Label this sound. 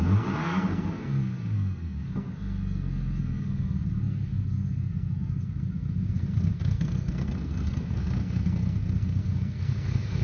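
car engine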